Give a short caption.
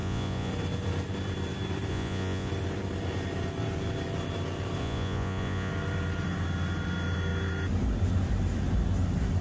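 Volvo Penta TAMD75EDC marine diesel machinery running steadily in the boat's engine compartment, with a high whine over the engine note.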